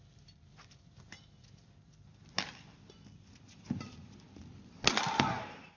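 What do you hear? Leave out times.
Badminton rally: about six sharp smacks of racket strings on a shuttlecock at irregular intervals.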